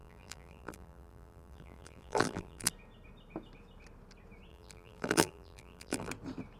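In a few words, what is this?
hand tools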